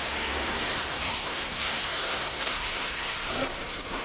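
Water spraying hard from a hose nozzle onto the painted steel floor of a boat's bilge, a steady hiss of spray and splashing.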